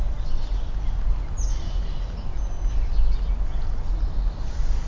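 Steady low outdoor rumble, with a few faint, high bird chirps about one and a half to two and a half seconds in.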